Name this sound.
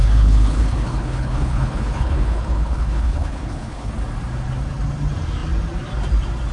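motor vehicle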